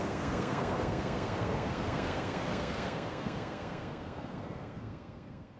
A little bit further away from the Ocean.
Northern Ireland, United Kingdom